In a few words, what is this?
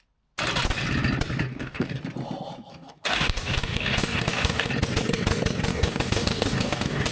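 two-stroke engine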